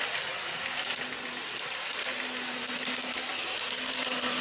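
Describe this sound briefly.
Model railway tank wagons rolling over the track: rapid, continuous clicking of the small wheels over rail joints with a steady running hiss.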